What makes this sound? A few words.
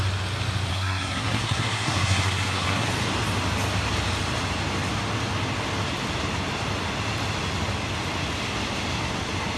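train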